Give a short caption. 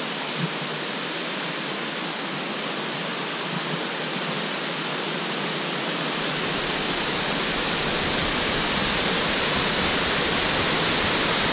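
St Columba Falls, a tall cascading waterfall, rushing steadily.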